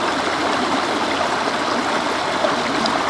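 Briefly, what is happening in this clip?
Birds chirping faintly in short repeated bursts.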